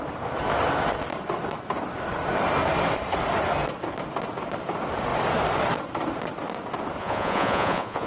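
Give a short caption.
Aerial firework shells bursting with sharp bangs in a castillo firework display.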